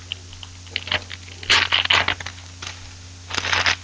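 Hockey card pack wrapper being torn open and crinkled as the cards are slid out: two bursts of rustling, about two seconds in and near the end.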